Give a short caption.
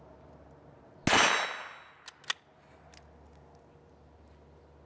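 A Daisy Legacy 2201 single-shot .22 Long Rifle bolt-action rifle being fired.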